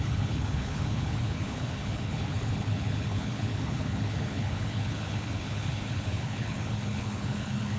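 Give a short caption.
Steady low engine and road noise heard inside a car's cabin as it creeps along slowly.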